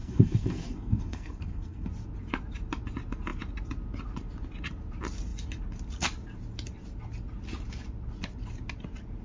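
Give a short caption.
Small cardboard box and its folded paper inner sleeve being opened and unfolded by hand: scattered soft rustles and crinkles.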